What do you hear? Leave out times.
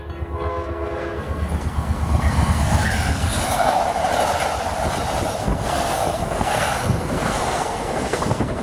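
Amtrak passenger train approaching and passing at speed.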